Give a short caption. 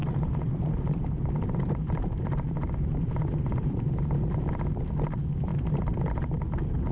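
Steady wind rush on the microphone of a camera on a mountain bike descending fast down a gravel road. Under it are tyre noise on the gravel and short rattles from the bumps.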